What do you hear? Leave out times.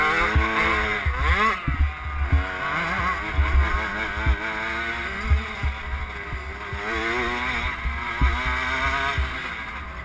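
Off-road motorcycle engine revving up and falling back again and again while riding a dirt motocross track, with wind rumbling on the bike-mounted camera's microphone.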